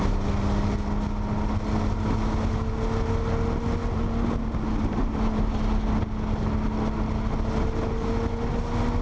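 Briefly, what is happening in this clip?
Porsche 930 Turbo's air-cooled turbocharged flat-six running hard at speed on track, its note climbing slowly for long stretches and dropping or jumping in pitch a few times, over a heavy, steady rumble of wind and road noise.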